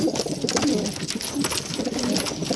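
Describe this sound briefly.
Several domestic pigeons cooing in a loft, their low warbling coos overlapping one another, with a faint high steady tone behind them.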